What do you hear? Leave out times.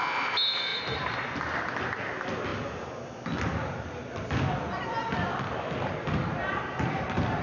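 Basketball bouncing on a hardwood gym floor during a game, with many short impacts and voices of players and spectators echoing in a large hall.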